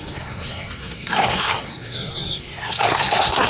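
Shallow water splashing in two bursts, about a second in and again near the end, with water trickling between them, as a person wades out onto a bank carrying a wet cast net.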